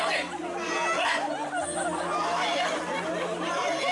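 A performer's spoken stage dialogue: a man's voice talking steadily, its pitch swinging widely, over a steady low hum.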